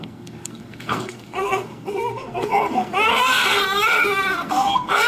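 Newborn baby crying while being bathed: short fussy cries at first, then a loud wavering wail about two and a half seconds in, and another cry near the end.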